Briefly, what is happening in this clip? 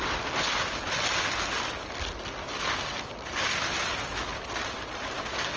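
Cheap plastic tarp crinkling and rustling as it is unfolded and spread out, in uneven swells of noise.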